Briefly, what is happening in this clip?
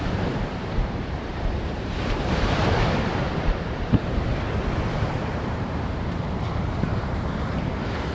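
Ocean surf breaking on a sandy beach, with wind buffeting the microphone.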